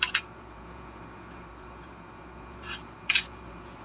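Small metal parts clicking: a wrench and the spray gun's inline air filter fitting knocking together as they are handled, three quick clicks at the start and two more about three seconds in.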